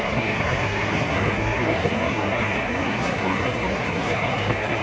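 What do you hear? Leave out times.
Steady engine and traffic noise mixed with the chatter of a crowd of people.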